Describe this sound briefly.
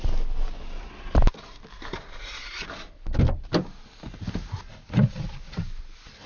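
Knocks and thuds of camp cooking gear being handled and set down.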